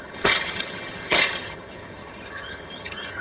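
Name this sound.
cracks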